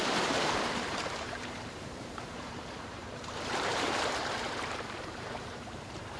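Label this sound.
ocean waves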